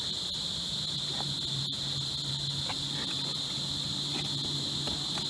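Steady chorus of crickets, a continuous high-pitched trill.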